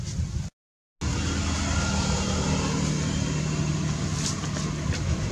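Steady low hum of a running motor vehicle engine. The sound drops out completely for a moment about half a second in.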